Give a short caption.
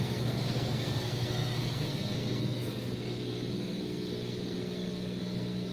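A Mark VII AquaJet XT touchless car wash working over the car, heard from inside the cabin.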